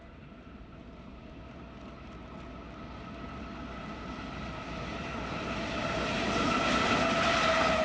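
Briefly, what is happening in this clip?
Diesel freight locomotive of an eastbound BNSF train sounding its air horn in four blasts.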